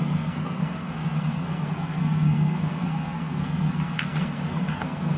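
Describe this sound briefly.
Steady low mechanical hum.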